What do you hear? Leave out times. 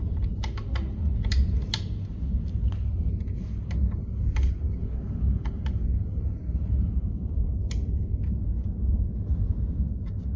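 Small plastic wire-harness connectors being pushed into the sockets of a battery BMS board: irregular short clicks and ticks over a steady low hum.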